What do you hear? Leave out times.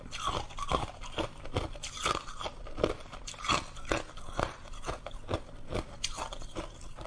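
Hard ice being bitten and chewed in the mouth: a dense, continuous run of sharp cracks and crunches.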